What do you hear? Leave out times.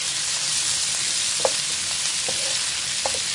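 Squid, onion and red chili stir-frying over high heat in an oiled frying pan.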